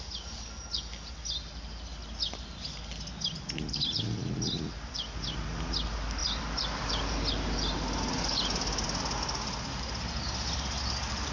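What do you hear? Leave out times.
Newfoundland puppies chewing and tearing at a piece of green tripe: a long run of quick, irregular wet smacking and gnawing clicks.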